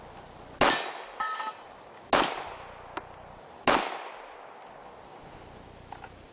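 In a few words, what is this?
gunshot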